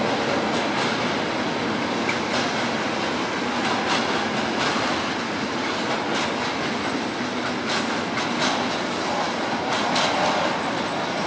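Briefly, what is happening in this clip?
A long intermodal freight train of container wagons rolls past at steady speed: a continuous rumble with many irregular clicks of wheels passing over rail joints.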